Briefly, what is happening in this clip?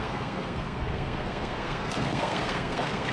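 Wind buffeting the microphone over sea water lapping and splashing around a kayak.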